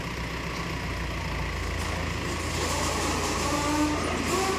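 Diesel engine of heavy machinery running steadily with a low, even hum, with faint wavering higher tones over it in the second half.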